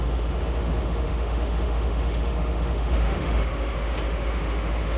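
Diesel locomotive engine idling with a steady low rumble.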